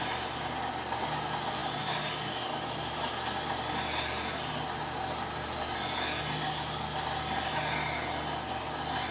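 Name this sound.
sharpener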